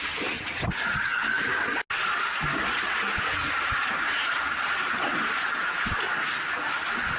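Steady rush of water running through a cave passage, with a sharp knock about half a second in and scattered low thumps.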